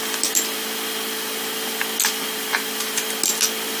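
Scattered sharp clicks of a computer mouse, about seven in all at irregular intervals, over a faint steady hum.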